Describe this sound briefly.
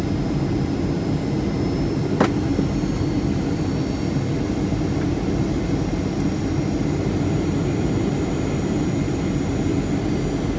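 Cabin noise of a Boeing 737-800 in its climb, heard from a window seat beside its CFM56-7B engine: a steady deep rumble of engine and rushing air.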